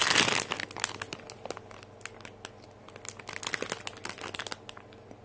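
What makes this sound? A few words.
plastic packaging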